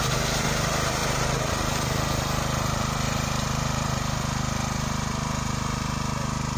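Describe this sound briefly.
VST Maestro power weeder's engine running steadily while its mounted sprayer attachment mists the crop rows.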